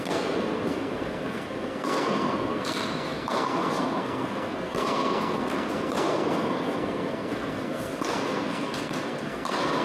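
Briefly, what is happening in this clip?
Tennis balls struck by rackets and bouncing on an indoor hard court during a rally.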